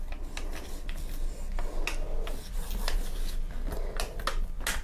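Clear plastic carrier sheet of a ReDesign with Prima rub-on transfer crinkling and crackling as it is pressed, rubbed down with fingertips and peeled back from a wooden cutting board, with many small scattered clicks.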